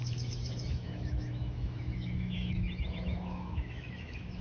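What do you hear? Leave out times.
Outdoor ambience with small birds singing.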